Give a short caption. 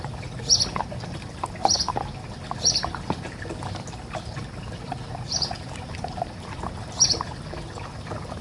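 A Border Collie–Husky cross chewing a Dentastix dental chew: wet chewing and gnawing.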